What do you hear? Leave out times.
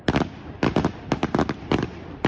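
Aerial fireworks display.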